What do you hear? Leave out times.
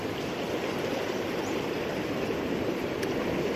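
Sea surf washing over coastal rocks.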